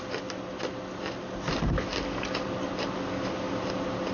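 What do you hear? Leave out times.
A person chewing crunchy pretzel snacks: scattered short crunches and clicks.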